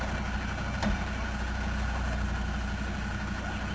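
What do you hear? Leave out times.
Heavy tanker truck's diesel engine running steadily at low revs while it edges slowly through a tight turn.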